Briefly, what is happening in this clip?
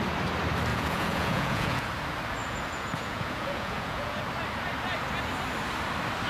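Outdoor football-match sound.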